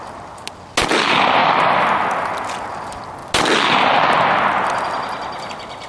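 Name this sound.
pistol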